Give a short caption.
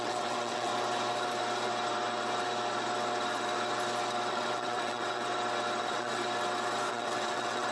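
Metal lathe running at a steady speed with a steady whine, while a carbide cutter on a hand-guided cone-cutting attachment turns aluminum round stock into a cone.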